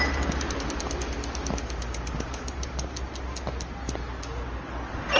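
A bicycle bell rings at the start, then a spinning bicycle wheel's freewheel ticks rapidly, the ticks slowing as the wheel coasts down over about four seconds. A short whoosh comes just before the end.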